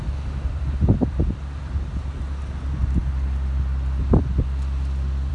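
Wind buffeting the microphone, heard as a steady low rumble, with a few short thumps about a second in and again past four seconds.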